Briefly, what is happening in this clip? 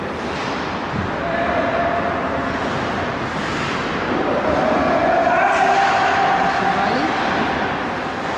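Ice hockey play heard from rinkside: players calling and shouting to each other, with scattered knocks of sticks, puck and boards.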